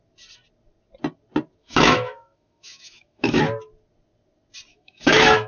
Sound effects > Objects / House appliances
soda can full
Picking up and dropping a full soda can on a countertop multiple times.
aluminium, aluminum, can, drop, impact, liquid, metal, soda, thud